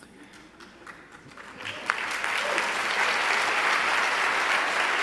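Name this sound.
applause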